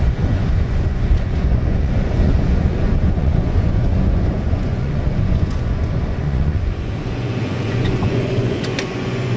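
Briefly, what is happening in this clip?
A firewood processor running, a steady machine whine as it saws and splits logs.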